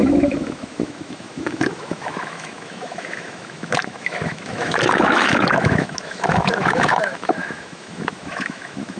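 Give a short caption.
Scuba exhaust bubbles heard underwater: two long, low, rumbling exhalations bubbling past the camera.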